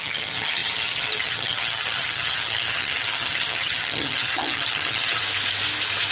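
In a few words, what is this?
frying food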